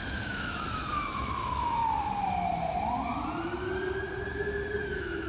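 Scania fire engine's siren wailing on an emergency run, rising quickly and falling slowly in a cycle of about three and a half seconds. A second, lower wail joins about halfway through.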